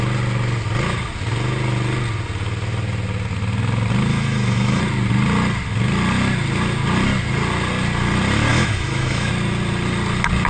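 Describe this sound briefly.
ATV engine running steadily as the quad wades through deep water.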